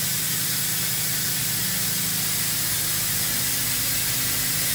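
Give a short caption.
Dairy milk-house machinery running: a steady, even hiss over a low hum, from the milking system and bulk-tank equipment while milk flows into the receiver jar.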